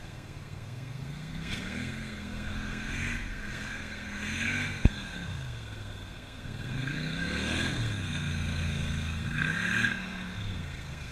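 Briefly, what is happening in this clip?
Quad bike (ATV) engine heard from on board, its pitch climbing and dropping again and again as the throttle is opened and eased along a rough trail.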